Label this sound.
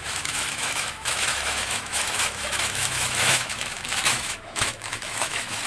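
plastic bag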